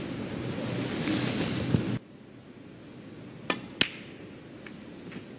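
A faint hushed hall tone that cuts off abruptly after about two seconds. Then two sharp clicks of snooker balls about a third of a second apart, followed by a few faint ticks.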